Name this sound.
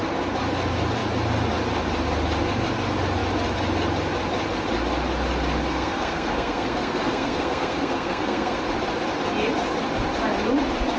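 room noise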